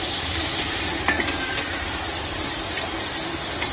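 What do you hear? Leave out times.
Potato wedges deep-frying in hot oil in a kadhai: a steady sizzle, with a few faint clicks of a steel slotted skimmer against the pan.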